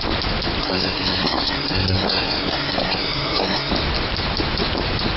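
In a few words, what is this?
hedgehog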